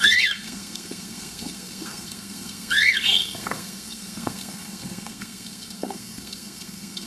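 Cockatiel calls: two loud whistled calls that warble up and down in pitch, about half a second in and again about three seconds in, over a steady hiss.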